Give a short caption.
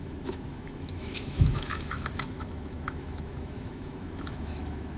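Fingers handling a small plastic toy gramophone: light clicks and scratches of plastic parts as the horn and tone arm are moved.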